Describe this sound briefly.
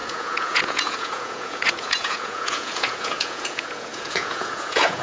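Six-week-old puppy playing and mouthing the rope edge of a fabric basket on carpet, making quiet, irregular small clicks and scuffs over a faint steady hum.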